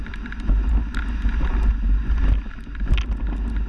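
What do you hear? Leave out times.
Dog sled moving over snow, heard from a camera mounted on the sled: a steady low rumble from the runners and the jostling sled, with frequent small knocks and rattles and wind on the microphone.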